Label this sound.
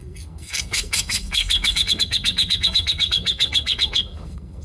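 bulbul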